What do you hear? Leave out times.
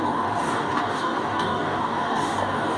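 A loud, steady rushing noise throughout, with faint scattered taps and scrapes as a hand presses a thick wheat-flour roti down on a hot iron tawa.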